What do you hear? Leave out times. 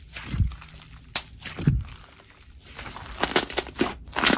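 Matcha clay fizz slime (buttery clay mixed into snow fizz) being kneaded, stretched and pressed by hand, giving off dense, sizzly crackling in quick clusters, with a couple of short pauses.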